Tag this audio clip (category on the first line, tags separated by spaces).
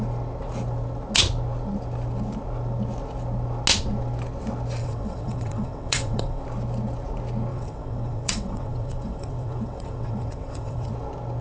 Sound effects > Objects / House appliances
foley medium Blue-brand twig snap Blue-Snowball